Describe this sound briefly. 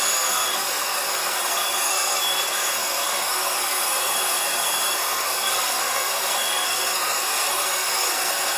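Small corded electric blower running steadily, with a high motor whine over rushing air, as it pumps air into a vinyl inflatable chair through its valve.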